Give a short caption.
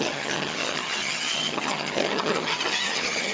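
Radio-controlled monster trucks racing on a concrete floor: electric motors whining, rising and falling in pitch with the throttle, over tyre noise and squeaks, with scattered clicks and knocks.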